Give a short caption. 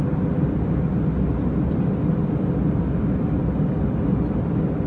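Steady cabin noise inside an Airbus A320 in descent: an even rumble of airflow and engines, strongest in the low range, with a faint steady hum.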